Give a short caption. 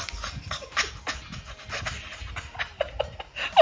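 A man crying out and laughing breathlessly in short bursts from the pain of a wax strip being pulled off his armpit.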